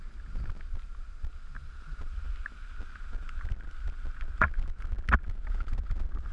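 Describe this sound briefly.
Mountain bike descending a wet, rocky dirt trail: wind buffeting the camera microphone in a steady low rumble, with frequent sharp knocks and clatter as the bike rattles over rocks and ruts.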